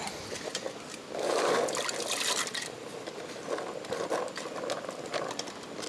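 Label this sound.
pouring water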